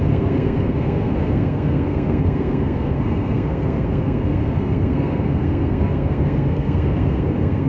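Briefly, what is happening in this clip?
Steady low road and engine noise of a car at highway speed, heard inside the cabin.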